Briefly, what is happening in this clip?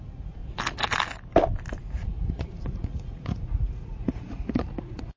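Scraps of trash rustling and crunching in the plastic body of a Bruder toy garbage truck, with scattered plastic clicks over a low rumble.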